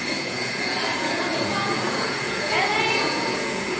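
Murmur of many people's voices over a steady high-pitched hum, with a brief rising squeal about three seconds in.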